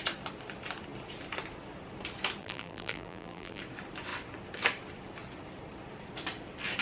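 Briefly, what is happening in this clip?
Paper wrapper of a stick of butter rustling and crinkling as it is peeled off by hand, in irregular short bursts.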